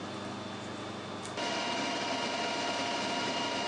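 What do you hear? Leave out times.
Metal lathe turning a steel pin.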